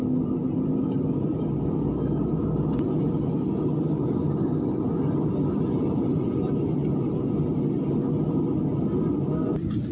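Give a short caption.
Jet airliner cabin noise: the steady rush of engines and airflow heard from a window seat.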